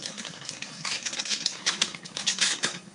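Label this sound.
plastic bag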